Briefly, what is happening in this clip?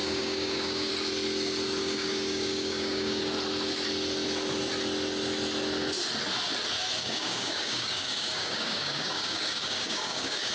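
A 10-station paper collating machine running: a steady hiss of air through its feed hoses over the machine's running noise.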